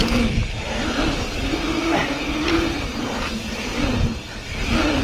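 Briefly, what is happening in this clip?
Knobby mountain-bike tyres humming on pavement, the hum rising and falling in pitch as the bike speeds up and slows over the pump track's rollers, over a low wind rumble on the handlebar camera.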